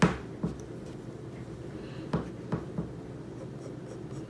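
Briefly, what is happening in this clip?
Colored pencil held in a metal pencil extender, stroking and scratching across paper as hair is shaded, over a steady low hum.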